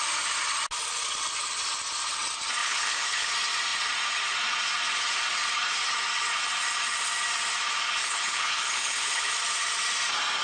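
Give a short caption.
A large wooden workpiece spinning on a wood lathe, with a turning tool or abrasive scraping along it: a steady, loud hissing rasp that shifts abruptly a few times.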